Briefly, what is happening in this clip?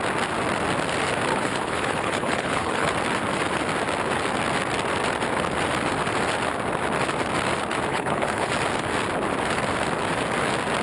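Steady rush of wind and motor noise on the onboard camera of an X8 FPV model aircraft in flight, with no change through the stretch.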